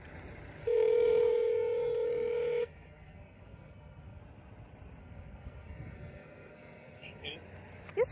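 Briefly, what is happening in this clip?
Entry-gate intercom call box.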